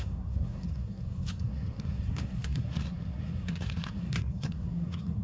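Pelletized dolomite lime being spread and worked by hand over potting mix in a plastic planter: scattered light ticks and rustles at irregular intervals, over a steady low hum.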